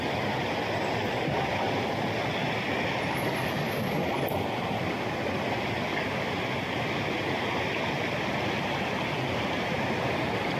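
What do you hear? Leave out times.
Fast creek water rushing over rocks in a steady, even rush.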